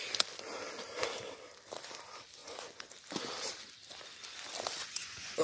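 Footsteps through grass, dry leaves and twigs on a forest floor: a quiet rustling broken by a few small snaps.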